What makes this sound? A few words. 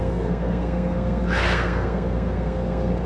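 exhale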